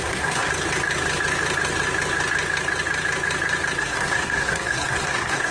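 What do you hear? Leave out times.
Mercedes W123 OM617 five-cylinder turbodiesel starting at once and idling with its air intake removed, so the bare turbocharger's whine is heard along with the diesel clatter.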